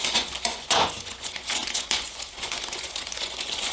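Clear plastic packaging bag crinkling and rustling as it is opened by hand to take out a wiring harness, in a dense run of quick crackles.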